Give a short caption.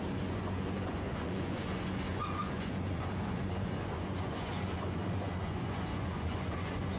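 Freight train of covered hopper cars rolling past, a steady rumble and clatter of wheels on rail.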